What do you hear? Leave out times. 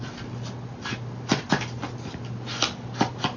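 Foam ink blending tool rubbed and dabbed around the edges of a paper tag: a faint string of soft, irregular scratchy brushing strokes.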